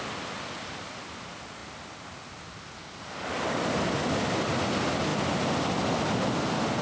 Island - Atmospere of mystical beach
Iceland